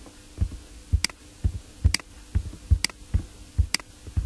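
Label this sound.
computer mouse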